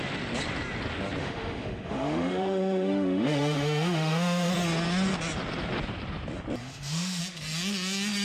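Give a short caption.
Husqvarna two-stroke dirt bike engine revving up and down under throttle, its pitch rising and falling.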